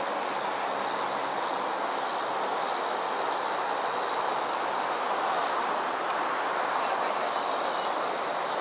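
Steady, even noise of a vehicle in motion, with no distinct events.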